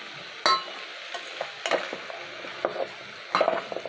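A black spatula stirring vegetables as they fry in a steel cooker pot, with irregular scrapes and knocks against the metal over a steady background sizzle.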